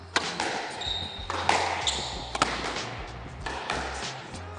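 Squash rally: a squash ball cracking off racquets and the court walls, sharp impacts about once a second at uneven intervals, with brief high squeaks from court shoes in between.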